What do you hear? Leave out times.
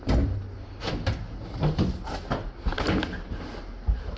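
Doors of a passenger railway carriage being handled, opened and shut.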